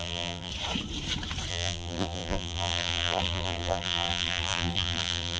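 Hands working through a wet mesh fishing net: small splashes and sloshing water with scattered light clicks, the sharpest about halfway through, over a steady high hiss.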